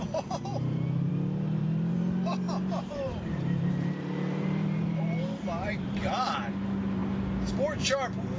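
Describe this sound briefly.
Turbocharged Subaru Legacy GT's 2.5-litre flat-four accelerating hard in Sport Sharp mode, heard from inside the cabin.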